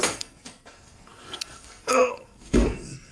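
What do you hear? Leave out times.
A metal latch on a wooden crate door being worked by hand.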